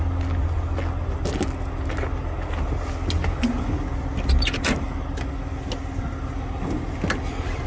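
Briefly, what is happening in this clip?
Case IH Quadtrac 9380 tractor's diesel engine idling with a steady low rumble.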